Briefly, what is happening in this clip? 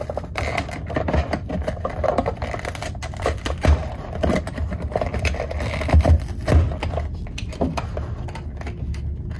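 Hands unboxing and handling Bluey Bingo's Ice Cream Cart toys: packaging and hard plastic pieces rubbing, clicking and tapping.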